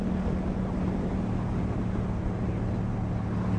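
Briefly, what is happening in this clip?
Yamaha MT-07's parallel-twin engine running through an Akrapovic exhaust, the bike cruising at a steady speed with an even engine note that holds the same pitch throughout.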